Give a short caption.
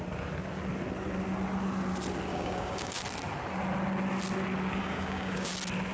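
N-scale model train running along the track: a steady low electric motor hum that drops out now and then, over a hiss, with a few sharp clicks.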